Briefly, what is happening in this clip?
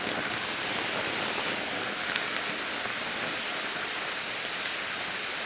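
Water flashing to steam on molten aluminum in a crucible.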